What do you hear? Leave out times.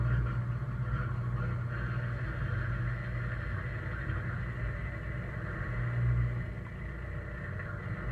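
Dishwasher running its wash cycle, heard from inside the tub: the circulation pump motor hums steadily under a constant hiss of water spraying onto the dishes.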